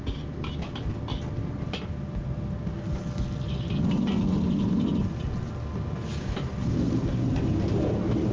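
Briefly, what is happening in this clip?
Rice vermicelli sizzling in a carbon-steel wok over a gas wok burner, with the metal ladle scraping and clinking against the wok as it is stir-fried.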